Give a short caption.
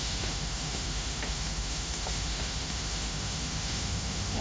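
Pork, onion, garlic, ginger and tomato sizzling steadily in a hot wok, stirred with a wooden spatula that scrapes and knocks against the pan now and then.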